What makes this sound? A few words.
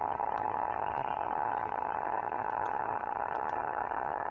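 EAS alert tone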